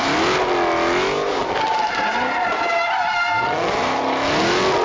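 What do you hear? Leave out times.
A car doing burnouts in a pit, its engine revving up and falling back over and over while the tyres spin and squeal against the pavement.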